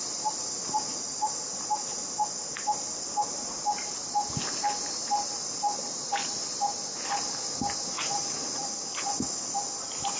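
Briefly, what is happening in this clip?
Steady high-pitched drone of an insect chorus.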